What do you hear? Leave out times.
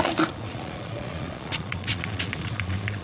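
Hand sanitizer squirted from a pump bottle and worked between a small child's hands.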